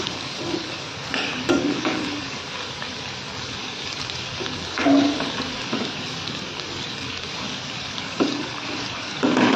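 Diced potatoes and onions sizzling in oil in a kadhai while a metal spatula stirs and scrapes against the pan. There are a few single scraping strokes, then a run of busier stirring near the end.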